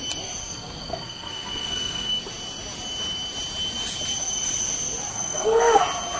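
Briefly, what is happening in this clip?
Steady high-pitched drone of insects, several even tones held throughout.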